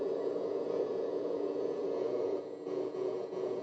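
Hydraulic pump of a model RC Liebherr 970 excavator giving a steady whine while the boom and bucket move. The sound dips briefly a little under three seconds in.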